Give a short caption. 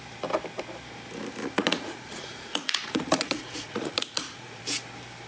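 Irregular small clicks and scrapes of a flat pocket screwdriver prying round plastic bolt caps out of a mobility scooter's plastic foot plate, over a steady low hum.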